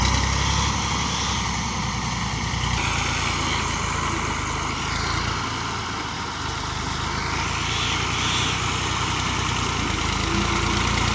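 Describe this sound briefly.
Massey Ferguson 240 tractor's three-cylinder diesel engine running steadily as it drags a rear blade through loose soil.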